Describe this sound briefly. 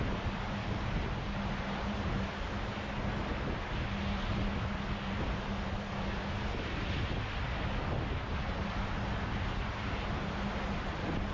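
Wind buffeting the microphone and water rushing past the hulls of a Dragonfly 25 Sport trimaran under sail, as a steady rush of noise. A steady low hum drops in and out over it.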